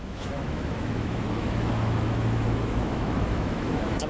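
A vehicle passing close by on the road: engine hum and tyre noise swelling over the first couple of seconds, then holding steady.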